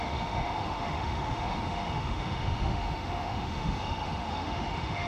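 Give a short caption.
A long JR Freight container train passing: container wagons rolling steadily along the track with a continuous rumble and clatter. A steady high-pitched ring runs over it, and strong wind buffets the microphone.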